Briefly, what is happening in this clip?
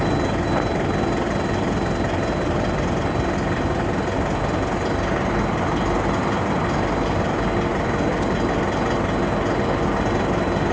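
Truck engine and hydraulic drive of a 14-metre folding-boom aerial work platform running steadily with the basket raised, with a faint, high, intermittent beeping tone over it.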